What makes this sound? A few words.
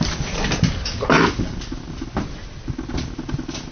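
dog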